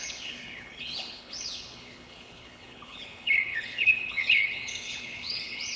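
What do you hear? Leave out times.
Birds singing.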